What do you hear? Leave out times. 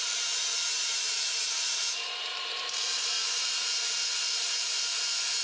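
Cordless angle grinder grinding the carbide teeth of a stump grinder's cutter wheel: a steady motor whine with the harsh rasp of the wheel on carbide, easing off briefly a few times as it moves between teeth.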